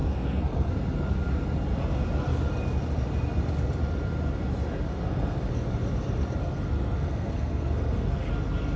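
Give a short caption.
Dubai Tram running, heard from inside the car: a steady low rumble throughout.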